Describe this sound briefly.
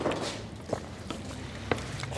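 Eating sounds at a table.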